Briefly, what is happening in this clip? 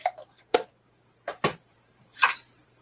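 Plastic ink pad cases being closed and set aside on the table: a series of light clicks and taps.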